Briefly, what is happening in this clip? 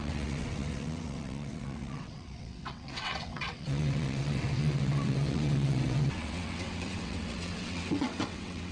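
Steady low machine hum with a few short clatters and knocks.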